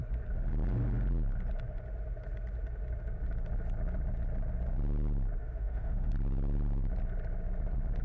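Motorcycle engine running at low speed in stop-and-go traffic: a steady low drone whose pitch briefly rises and falls about a second in and again around five to six seconds in as it pulls forward and eases off.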